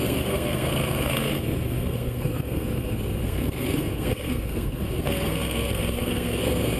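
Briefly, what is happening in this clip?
Rally car's engine running hard on a dirt stage, its note rising again and again as it accelerates through the gears, over steady wind and road noise on an outside-mounted camera.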